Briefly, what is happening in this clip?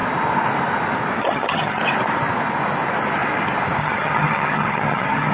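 A few sharp knocks of a tennis ball off racket strings and hard court.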